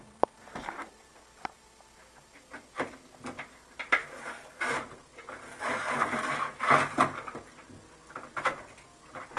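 Scattered small clicks and rustles, with a busier patch of rustling about five and a half to six and a half seconds in.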